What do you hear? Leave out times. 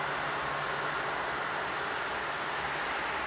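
The four Rolls-Royce Trent 500 turbofan engines of an Airbus A340-600 running as the airliner taxies past, a steady jet whine and rush.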